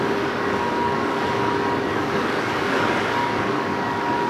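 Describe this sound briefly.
Electric inflation blowers running: a steady rush of air noise with a few steady humming tones held through it.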